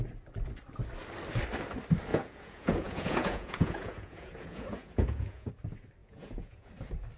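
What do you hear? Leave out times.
Irregular footsteps, knocks and rustling as someone walks down wooden stairs and across a floor strewn with debris.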